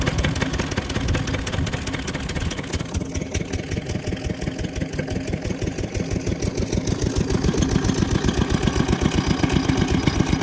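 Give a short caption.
Single-cylinder stationary diesel engine running with a steady, rapid beat, belt-driving a centrifugal water pump on a borewell.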